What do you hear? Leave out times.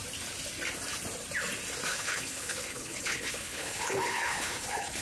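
People eating rice by hand: fingers squishing and mixing moist rice on steel plates, with wet chewing and lip-smacking in short, irregular clicks.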